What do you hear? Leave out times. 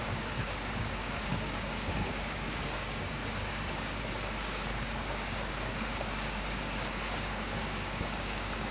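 Boat under way across a lake: a steady hum with water rushing and lapping along the hull.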